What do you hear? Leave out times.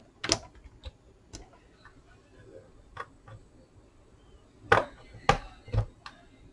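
Scattered light clicks and taps of multimeter probe tips and test leads handled against the plastic terminal block of a 56 V lithium-ion battery pack.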